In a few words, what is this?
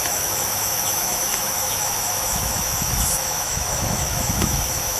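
insects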